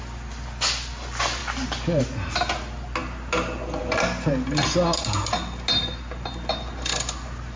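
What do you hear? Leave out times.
Ratchet wrench with a deep 15 mm socket clicking in irregular runs, with metal taps and ticks, as it tightens the exhaust ball-flange nuts on a catalytic converter.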